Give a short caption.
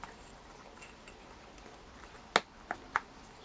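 Handling noise as a rubber RC crawler tire is worked onto a metal beadlock wheel by hand: scattered light clicks and taps.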